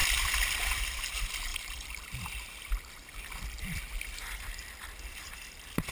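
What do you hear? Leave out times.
Quick, rhythmic thumps of running steps jolting a chest-mounted action camera.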